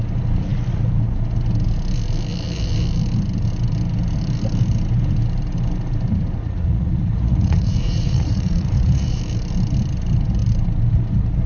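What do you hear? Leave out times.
Small outboard motor running steadily as an inflatable boat moves over choppy water, with stretches of hiss from wind and water coming and going.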